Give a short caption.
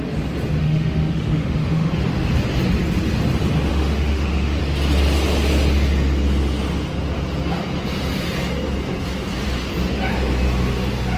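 Intermodal container freight train's wagons rolling past close by.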